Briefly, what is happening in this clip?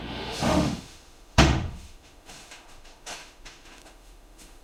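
Wooden cabinet parts being handled and knocked together.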